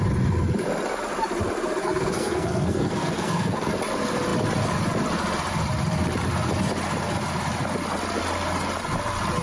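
Motorcycle engines running as the bikes ride along a rough grass track, the low engine sound dropping away briefly about a second in.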